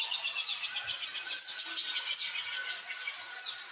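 Small birds chirping: rapid high chirps, many as short falling notes, coming several times a second and loudest about two seconds in.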